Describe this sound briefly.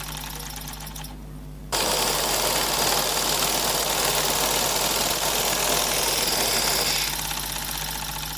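Miniature brass oscillating-cylinder steam engine running fast on steam from its small vertical boiler, with a steady mechanical hiss and clatter.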